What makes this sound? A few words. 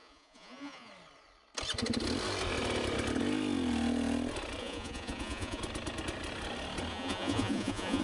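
motorcycle engine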